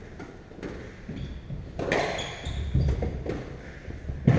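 Squash rally: the ball cracking off rackets and the court walls, the loudest strikes about one and a half seconds in and near the end, with short high squeaks of court shoes on the wooden floor.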